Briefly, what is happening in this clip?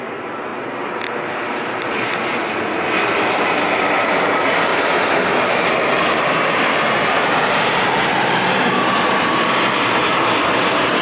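Boeing 787-8 Dreamliner on landing approach with gear down.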